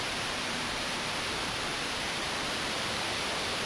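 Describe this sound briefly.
Loud, distorted rush of wind and propeller noise picked up by a camera riding on a radio-controlled Multiplex EasyCub model airplane in flight. The motor's hum comes through faintly now and then under the steady hiss.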